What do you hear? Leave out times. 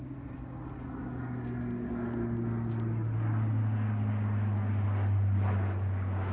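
Low-flying propeller airplane passing overhead.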